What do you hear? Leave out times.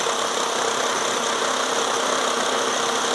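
Corded drill spinning a hole saw into a wooden blank turning on a lathe at a raised speed: a steady cutting whir.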